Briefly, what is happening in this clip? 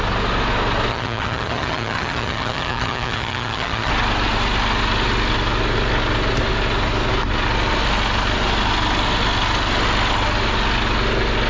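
Tractor truck's diesel engine idling steadily.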